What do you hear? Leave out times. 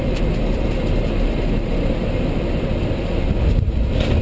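Airliner flight-deck noise through touchdown and landing rollout.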